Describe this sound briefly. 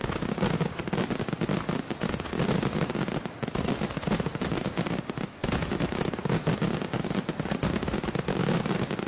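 Aerial fireworks barrage: shells bursting one on top of another in a continuous rapid stream of bangs and crackle, without a pause.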